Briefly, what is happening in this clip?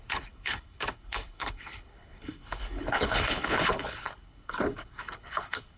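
Planner pages being pressed onto and worked along the metal discs of a discbound planner: a dense run of small snapping clicks.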